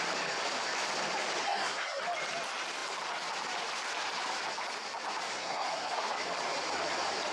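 Hooves of galloping Camargue horses and bulls clattering on an asphalt street, mixed with the continuous chatter of a crowd.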